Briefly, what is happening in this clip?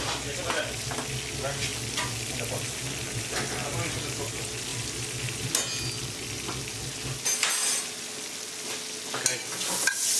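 Sliced onions, mushrooms and leek sizzling in melted butter in a pot as they are stirred, sweating for a fish stock.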